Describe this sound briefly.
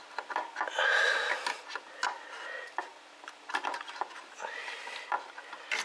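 Sharp plastic clicks, taps and scraping as a RAM stick is pressed and worked into a motherboard's memory slot.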